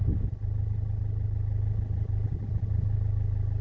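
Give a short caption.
Land Rover Freelander Td4's four-cylinder turbodiesel idling steadily while the vehicle stands still.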